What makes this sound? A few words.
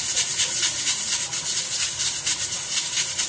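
scraping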